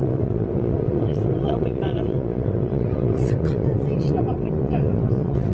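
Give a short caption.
Jet airliner cabin noise in cruise: a steady low drone of the engines and airflow.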